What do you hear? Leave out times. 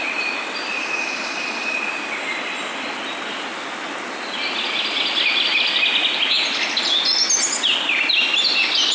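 Onion-and-lentil fritters (peyaju) deep-frying in hot oil in a pan: a steady hiss with dense crackling sizzle that swells several times as more fritters go into the oil.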